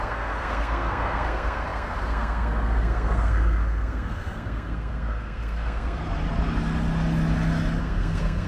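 Street traffic: a vehicle passes, swelling to its loudest about three and a half seconds in and then fading, followed by the low hum of an engine.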